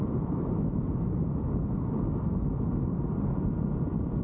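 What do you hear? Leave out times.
Steady wind rushing over the camera microphone while riding a bicycle, mixed with tyre noise on rough, cracked asphalt, with a faint steady whine underneath.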